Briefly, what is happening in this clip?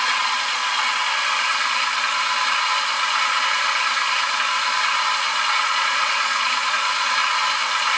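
Class 37 diesel engine sound from a LokSound v5 sound decoder in an OO gauge model locomotive, played through a small speaker: an English Electric diesel running steadily, thin and without deep bass.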